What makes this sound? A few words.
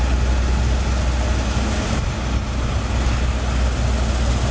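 truck engine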